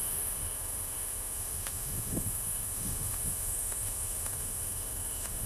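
Steady high chirring of insects in the grass over a low, distant rumble from an SM48 diesel locomotive approaching with a freight train. A quick run of about five sharp clicks comes near the end.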